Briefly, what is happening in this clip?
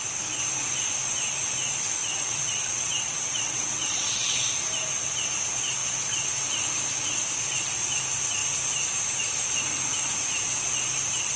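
Night insect chorus: a steady high-pitched buzzing of crickets.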